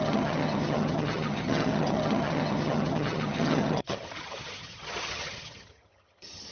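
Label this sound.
sound effect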